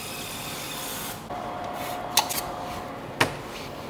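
20 W fiber laser marking machine engraving letters, a steady hiss that cuts off suddenly about one and a half seconds in. A steady hum follows, with two sharp clicks about a second apart.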